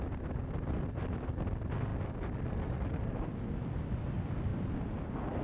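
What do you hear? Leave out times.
BMW S1000RR inline-four engine running hard at high revs, under heavy wind rush over the microphone.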